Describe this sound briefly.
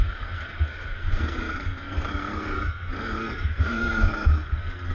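Dirt bike engine revving up and down as the rider works the throttle and gears, its pitch rising and falling again and again, with heavy wind buffeting on the helmet camera's microphone.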